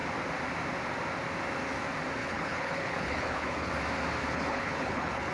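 Bus engine running close by, a steady noise, with a deeper low drone coming in about halfway through.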